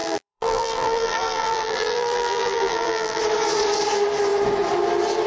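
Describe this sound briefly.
Turismo Carretera race car engines running hard as the cars pass on the straight: a loud, steady engine note whose pitch slowly falls.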